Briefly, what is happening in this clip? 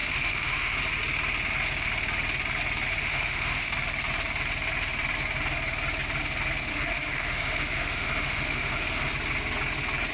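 Swaraj 744 XT tractor's three-cylinder diesel engine running steadily under load as it pulls a stone-weighted tillage implement through the field.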